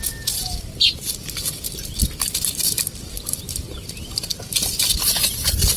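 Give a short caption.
Wet fishing net being handled and picked through, with irregular rustling and crackling of the mesh, and small splashes and drips from live fish moving in a steel bowl of water.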